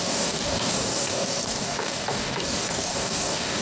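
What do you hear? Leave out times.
Shrimp, onions and tomatoes sizzling in butter in a frying pan on a propane camp stove, stirred with a wooden spoon. A steady frying hiss with scattered sharp clicks throughout.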